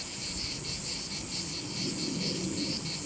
Barbat, Rab, Croatia, Pudarica - Sunny
Primorsko-Goranska županija, Hrvatska, 28 June